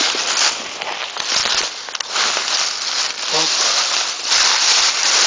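Footsteps crunching and shuffling through dry fallen leaves, in several uneven bursts with a few sharp snaps.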